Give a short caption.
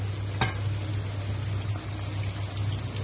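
Chicken pieces deep-frying in hot oil in a kadai, a steady sizzle.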